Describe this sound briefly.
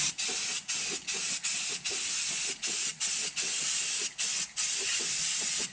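Spray paint hissing in short passes with many brief breaks as the spray is stopped and started, while sheet-metal heater box parts are painted.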